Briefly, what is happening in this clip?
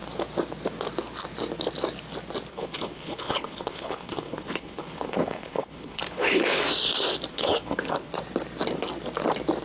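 Close-miked biting and chewing of soft bread with a melted cheese filling: wet mouth smacks and small crunches.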